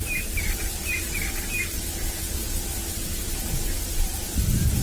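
A bird chirping in a quick run of short, repeated high notes that stops about one and a half seconds in, over a low steady hum and rumble.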